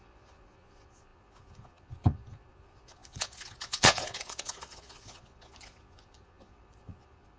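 A trading-card pack wrapper torn open and crinkled, a burst of sharp crackling about three and a half seconds in. A single thump comes a little over a second before it.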